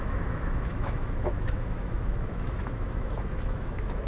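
Outdoor street background noise: a steady low rumble with no distinct events.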